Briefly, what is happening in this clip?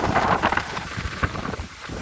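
Strong wind buffeting the microphone over choppy, wind-whipped lake water.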